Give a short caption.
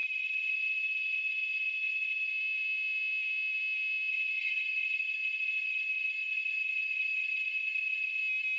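A cicada calling.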